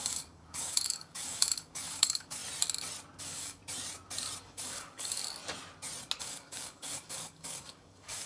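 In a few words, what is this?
spray can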